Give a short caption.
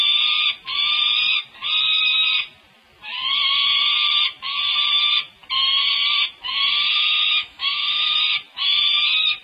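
Peregrine falcon chick's food-begging wail.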